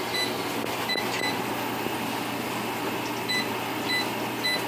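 Oven's touch control panel beeping as its keys are pressed to enter a meat-probe temperature: about six short, high key-press beeps, with a few light taps in the first second and a half.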